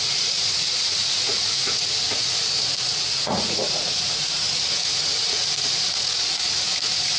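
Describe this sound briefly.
Rice and onion frying in oil and butter in a pan, a steady sizzle, as soy sauce goes in. Three short, sharp knocks cut through.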